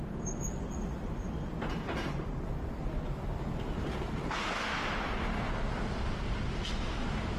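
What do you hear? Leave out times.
Steady rumble of city traffic.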